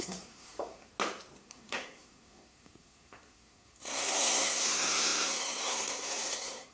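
A ceramic plate set down on wood with two sharp knocks, then scraped steadily across the wooden surface for nearly three seconds as it is pushed along, stopping abruptly.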